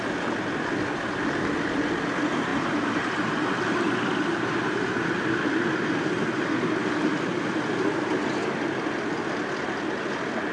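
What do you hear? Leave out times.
Hand tools scraping and striking railway ballast stones as workers spread ballast under the rails: about a dozen sharp, irregular scrapes and clinks.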